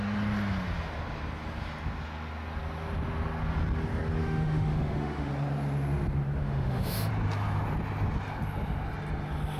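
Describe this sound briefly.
Road traffic passing on a highway.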